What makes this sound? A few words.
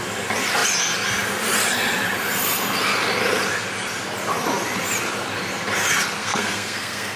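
RC car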